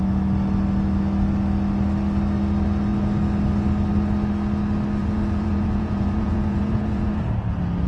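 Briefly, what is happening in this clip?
Triumph Tiger 900 Rally Pro's inline three-cylinder engine through the stock exhaust, heard from the rider's seat while riding on the road.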